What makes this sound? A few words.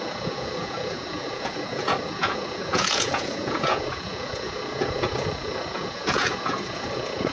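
firewood processor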